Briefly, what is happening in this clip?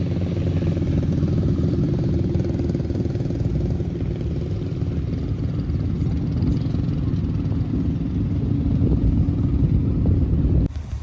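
A vehicle engine idling close by, a low, steady rumble.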